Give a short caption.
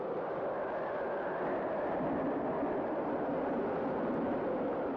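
Storm wind blowing hard and without letup, a dense rushing noise that slowly wavers in pitch.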